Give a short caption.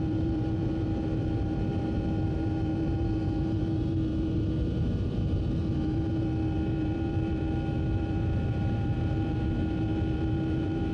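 Jet airliner cabin noise heard from a window seat: the engines' steady drone, a low rumble with a few constant hum tones riding on it.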